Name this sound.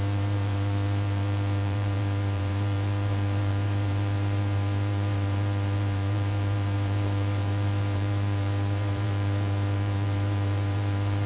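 electrical hum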